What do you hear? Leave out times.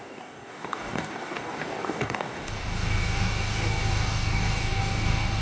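Splashing and sloshing of people wading through floodwater.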